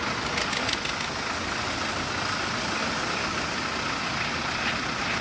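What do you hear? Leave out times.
Several vintage tractors driving past one after another at low speed, their engines running together in a steady mixed drone.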